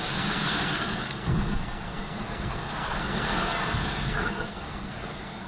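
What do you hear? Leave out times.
Seawater rushing and spraying over the deck of a Volvo Ocean 65 racing yacht sailing fast in gale-force wind, in repeated surges, with wind buffeting the microphone. A few sharp low thumps come through.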